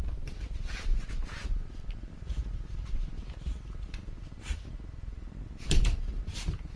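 Shiba Inu sniffing in short, irregular breathy puffs close to a head-mounted camera, over the low rubbing and bumping of the camera as its wearer moves, with a louder bump about five and a half seconds in.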